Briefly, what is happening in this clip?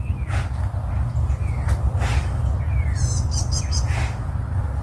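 Several birds calling.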